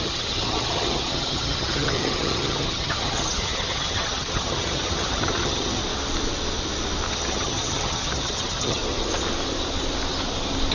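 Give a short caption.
Slow footsteps through the woods, with a faint, high, rapidly pulsing trill that comes and goes.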